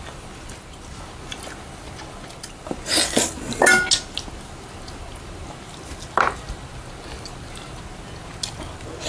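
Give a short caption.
Close-up eating sounds from people eating chicken adobo and rice by hand: chewing and mouth sounds with scattered clicks.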